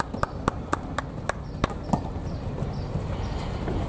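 Rhythmic hand clapping, about four sharp claps a second, urging the players on; it stops about two seconds in, leaving a faint steady background.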